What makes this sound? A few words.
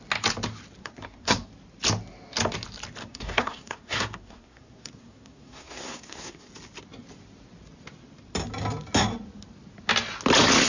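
slime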